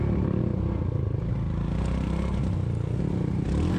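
Royal Enfield Himalayan's single-cylinder engine running on the move, its pitch wavering slightly with the throttle, over the clatter and scrape of the bike riding a rough, rutted dirt trail.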